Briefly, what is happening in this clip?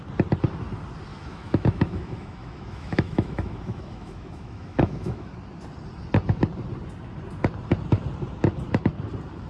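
Aerial firework shells bursting one after another in a finale barrage.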